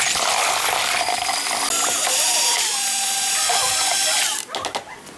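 Electric drill with a paddle mixer running, stirring thin cement slurry in a plastic bucket. The motor runs steadily and stops about four seconds in.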